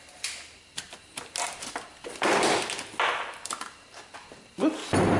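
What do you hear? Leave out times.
Gloved hands handling tools and small parts on a garage workbench: scattered light taps and knocks.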